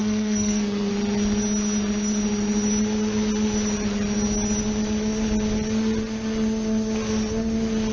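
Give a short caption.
TBS Discovery quadcopter's brushless motors and propellers whining steadily in flight, with wind rumbling on the onboard microphone.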